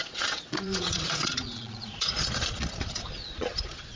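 Old rusty nails clinking as they are dropped by hand into a metal bucket: a scatter of short, sharp metallic clinks.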